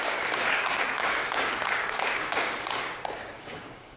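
Congregation applauding, a spread of many hand claps that thins out and dies away near the end.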